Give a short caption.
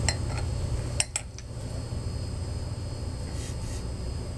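A few light clinks and knocks of glassware and dishes on a tabletop.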